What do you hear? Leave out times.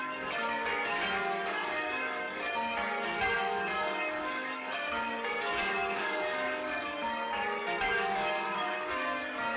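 A ring of cathedral bells being change-rung, heard from inside the bell chamber among the swinging bells: a steady stream of loud, clanging strikes, each row stepping down from the highest bell to the lowest, over and over.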